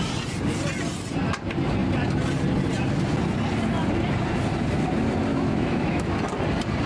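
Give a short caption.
Busy street-stall din: steady traffic and background voices, with occasional sharp clinks of a steel spatula on a flat griddle.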